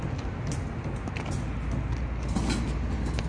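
Construction-site background: a steady low rumble with a few scattered sharp clicks and knocks.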